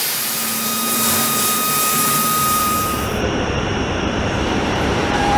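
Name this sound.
water spray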